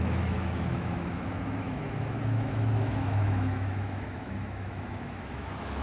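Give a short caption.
City street traffic: vehicles going by.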